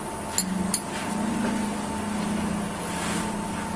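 A metal fork clicks twice against a ceramic plate about half a second in, as it cuts a piece of cheesecake. Behind it runs a steady background hum with a faint constant high tone.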